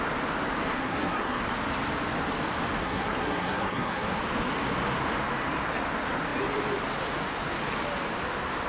Dublin Rd, Belfast, UK - Dublin Road
Recording in front of two bars which are now closed (Filthy’s and The Points), a little number of pedestrians and vehicles passing, the sound of a skateboarder, little bit of wind. This is five days after the new Lockdown 2 in Belfast started.
21 October, 19:40